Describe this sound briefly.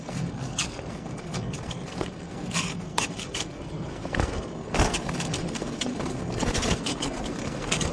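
Bicycle riding over a rough dirt trail.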